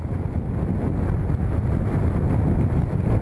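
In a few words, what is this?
wind noise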